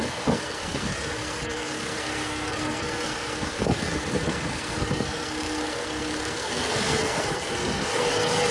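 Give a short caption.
Cat 299D2 compact track loader's diesel engine working under hydraulic load while it digs and pushes dirt.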